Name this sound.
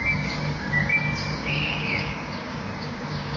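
bird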